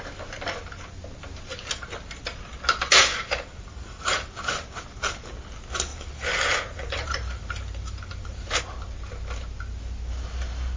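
Hard plastic clicks and knocks from a Bruder toy excavator being handled and its arm moved, coming one at a time with gaps between them; one sharper knock about three seconds in.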